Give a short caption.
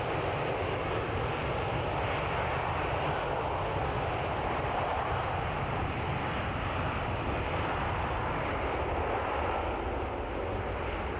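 Jet airliner's engines spooling up.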